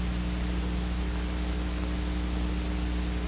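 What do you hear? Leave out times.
Steady hiss and low hum of an old film soundtrack, with nothing else sounding.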